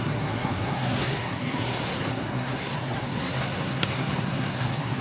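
Steady low outdoor background rumble with faint insect buzzing at intervals; no clear animal calls.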